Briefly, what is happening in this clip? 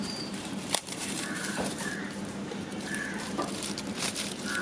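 Aluminium foil crinkling and rustling as it is pressed and folded over the mouths of clay pots, with a couple of sharp crackles.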